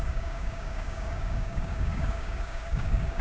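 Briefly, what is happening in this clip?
Wind buffeting the microphone in uneven low gusts on the deck of a moving ferry, over a steady mechanical hum from the ship and the rush of its wake.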